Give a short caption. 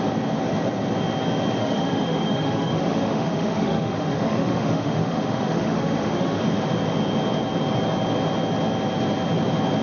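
Helicopter in flight heard from inside the cockpit: a loud, steady engine and rotor drone with several constant high whines running over it.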